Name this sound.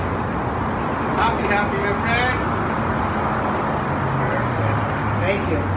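background voices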